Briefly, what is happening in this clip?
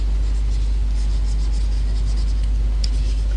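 Stylus scratching across a graphics tablet in quick, short strokes while shading.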